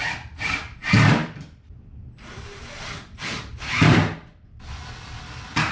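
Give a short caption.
Cordless drill-driver driving small Torx screws into a wood sheet to hold it down. It runs in three spells, each ending in a louder, deeper burst as the screw pulls tight.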